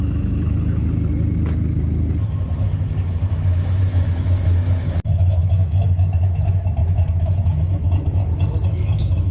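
Sports car engines running at low speed as cars creep past close by, a steady low engine note; the sound cuts out for an instant about four and a half seconds in.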